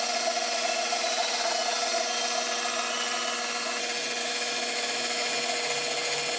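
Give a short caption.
KitchenAid stand mixer motor running steadily on a low speed with a dough hook turning through flour and dough, a steady whine over gear noise.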